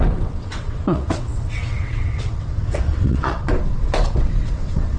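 A door being handled and opened: a series of sharp clicks and knocks, with a brief steady squeak about two seconds in, over a steady low rumble.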